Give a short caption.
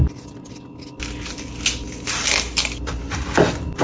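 Kitchen prep clatter on a countertop: scattered sharp knocks and clinks of a bamboo cutting board, glass food containers and utensils being handled.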